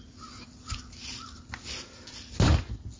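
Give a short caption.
A 3/4-inch Callery pear wood stick striking a rubber training dummy again and again as a strength test, each blow a sharp thunk.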